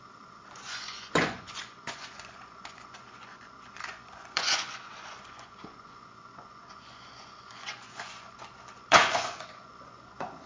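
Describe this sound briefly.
Crinkling and clicking of a stiff clear-plastic and cardboard wiper-blade package being handled, with a few sharp knocks as it and the steel wiper blade are set down on a wooden floor.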